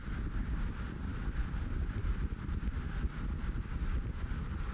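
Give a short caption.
Car driving along a road: a steady, even low rumble of tyre and engine noise with some wind noise.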